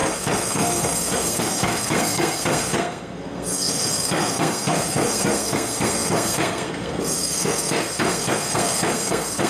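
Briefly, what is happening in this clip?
Air-driven power hammer pounding hot steel in fast, even blows.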